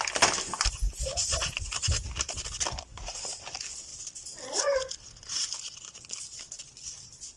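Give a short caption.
Scissors snipping through a plastic nail-sticker sheet, with small clicks and crinkles of the sheet and the plastic tray.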